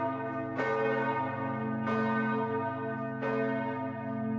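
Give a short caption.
Church tower bells ringing together.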